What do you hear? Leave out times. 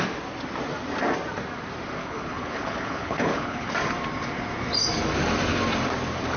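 Outdoor background of road traffic beyond a fence, a steady hum of passing vehicles, with a few scattered knocks and thumps.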